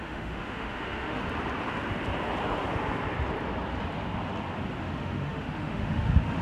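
Outdoor street ambience picked up by an on-camera Rode VideoMic with no foam windscreen and its high-pass filter on: a steady rush of breeze through the trees mixed with traffic noise. Near the end, low thumps of wind buffet the bare microphone.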